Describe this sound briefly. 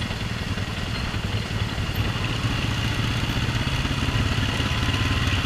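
ATV engine running steadily at low speed while riding down a gravel trail, a low, even engine sound throughout.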